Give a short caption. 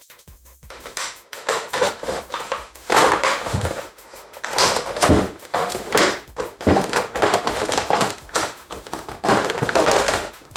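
Stiff clear plastic blister packaging crackling and crinkling as it is cut, bent and pulled apart by hand to free a heavy metal wheel clamp, with the odd dull thunk. The noises come in irregular bursts.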